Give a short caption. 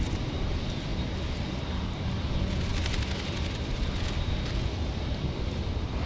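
Jet engines of a Boeing 747-8F freighter at taxi power as it taxis past.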